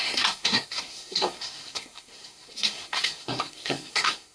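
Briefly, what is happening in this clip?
A dog moving about on a hard floor.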